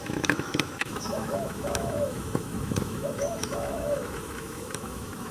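A dove cooing: short low coo phrases of a few notes, repeated twice about two seconds apart, with faint scattered ticks in the background.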